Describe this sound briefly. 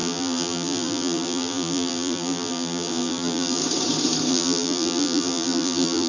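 Tormek T-4 wet sharpening machine running steadily, its water-cooled grindstone grinding a knife's bevel held in a jig, with the motor's hum and the wet hiss of steel on stone.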